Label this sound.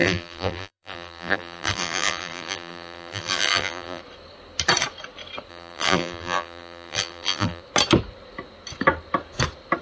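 knocking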